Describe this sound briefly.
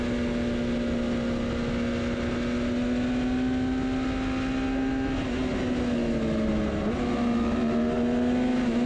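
Sport bike's inline-four engine running at high revs under way, its pitch rising and falling smoothly with speed, with a few sudden steps in pitch.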